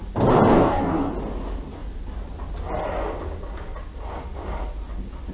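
Hand-held roller edge bender run along the edge of a steel sheet, folding a 90° flange further over toward 180°. A loud rush of rolling, scraping metal comes about half a second in, then fainter passes, one near three seconds. A steady low hum runs underneath.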